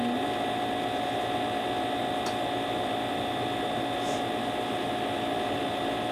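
Steady electrical hum with a few constant tones over an even background noise, like an appliance running in a small room.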